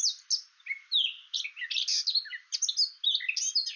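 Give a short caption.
Birds chirping in quick runs of short, high notes.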